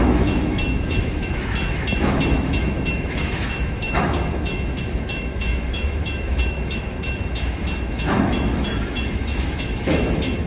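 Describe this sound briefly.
Freight train of center-beam flatcars rolling past a grade crossing: a steady rumble of wheels on rail.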